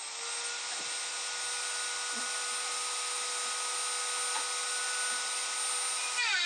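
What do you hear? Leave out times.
Dremel rotary tool in a router table, routing the edge of MDF. Its high whine sags in pitch as the bit bites into the wood and wavers as the piece is fed.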